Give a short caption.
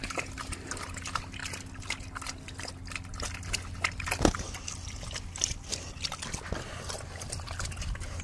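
A pig slurping and sucking up watery slop from a feed pan, with rapid wet smacking and sloshing that goes on without a break.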